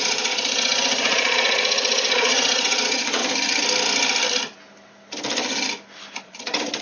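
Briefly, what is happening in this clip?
Negative rake scraper cutting the inside wall of a spinning wet green cherry bowl on a wood lathe: a steady rasping scrape with a fast buzzing chatter.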